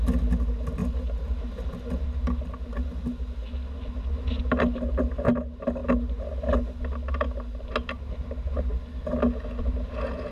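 Sailboat sheet winch being cranked by hand to tighten the jib sheet, with irregular clicks and knocks from the winch and handle, most of them between about four and a half and nine and a half seconds in, over a steady low rumble.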